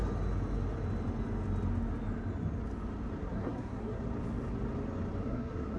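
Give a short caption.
Semi-truck's diesel engine running steadily while driving at low speed, its low hum shifting slightly in pitch as it goes.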